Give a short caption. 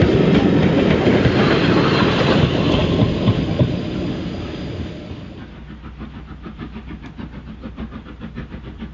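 Railway carriages rolling past close by, wheels clicking over the rail joints.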